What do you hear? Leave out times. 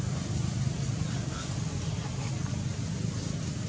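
Steady low rumbling background noise, with a few faint, brief high-pitched chirps over it.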